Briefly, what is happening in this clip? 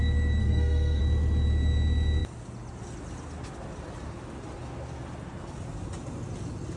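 Vehicle engine running, in short clips cut together.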